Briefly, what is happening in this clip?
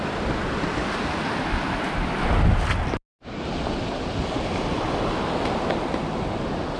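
Wind rushing and buffeting on the microphone over surf washing on a beach.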